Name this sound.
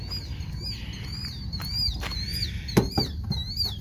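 bird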